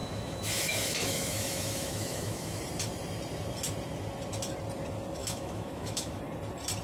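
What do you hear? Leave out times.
ALCo WDM3D diesel locomotive idling with a steady low throb.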